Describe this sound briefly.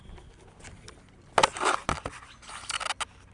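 Handling noise from the camera being moved about and set down.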